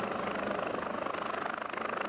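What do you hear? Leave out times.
Airbus EC145T2 (BK117D-2) helicopter in a low hover coming in to land, its twin turboshaft engines, main rotor and Fenestron shrouded tail rotor making a loud, steady rotor and turbine noise with a thin high whine over it.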